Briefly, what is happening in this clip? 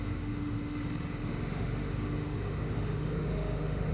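Kymco Xciting 400i maxi-scooter's single-cylinder engine running steadily at low road speed, heard from the rider's seat with road and wind noise.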